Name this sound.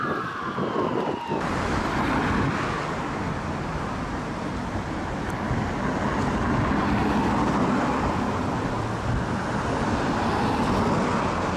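road traffic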